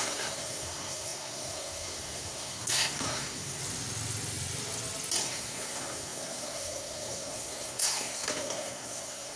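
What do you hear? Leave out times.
Hot cooking oil sizzling under french fries draining in a wire mesh skimmer over the pan.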